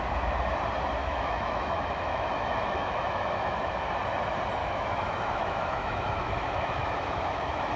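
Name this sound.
train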